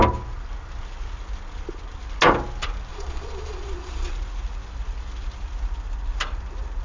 Utena, Lithuania, water drops on windowsill
Melting water drops on windowsill